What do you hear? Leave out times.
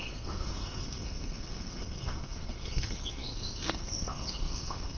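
Outdoor field ambience: birds chirping now and then over a steady high-pitched insect drone, with a few faint clicks.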